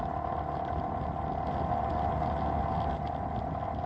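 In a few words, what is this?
motorcycle engine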